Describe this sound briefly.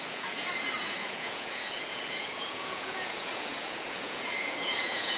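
A JR East 253-1000 series electric limited-express train pulling into a station platform, its running noise growing steadily louder as it approaches.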